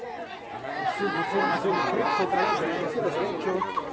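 Many voices talking over one another: chatter of players and spectators along a football sideline.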